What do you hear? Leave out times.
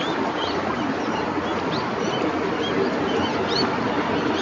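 Small birds chirping over and over in short, high calls above a steady low rumble of wind and harbour noise.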